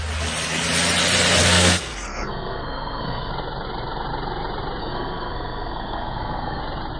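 KAMAZ rally truck's diesel engine running hard as it drives across snow. About one and a half seconds in, the sound changes abruptly to a duller, steady rushing noise with no clear engine note.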